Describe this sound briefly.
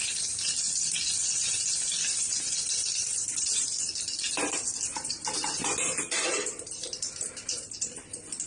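A whole block of paneer sizzling in hot oil in an iron kadai.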